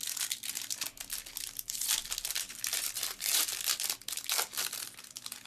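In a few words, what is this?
foil wrapper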